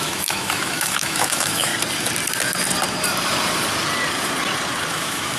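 Plastic blister packaging crinkling and clicking as it is torn open by hand: a quick run of sharp crackles over the first three seconds, then only a steady background hiss.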